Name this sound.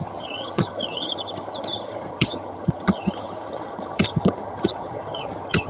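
football kick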